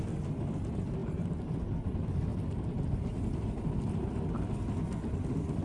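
Steady low rumble of the car ferry Hibiki's engines and exhaust as the ship gets under way close by, with the sound flickering unevenly.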